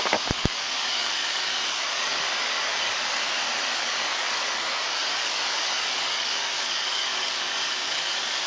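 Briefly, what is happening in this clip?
Steady rushing noise on a Boeing 737-800 flight deck in flight: airflow and air-conditioning hiss.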